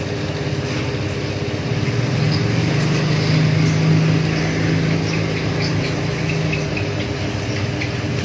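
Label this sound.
air pump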